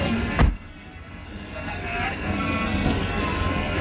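Low, steady road noise inside a car cabin, with voices at the start. A single loud thump comes just under half a second in, after which everything drops suddenly quieter and the low cabin rumble carries on.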